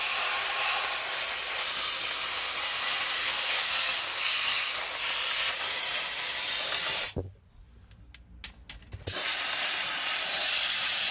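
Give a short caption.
Dry ice blasting gun firing.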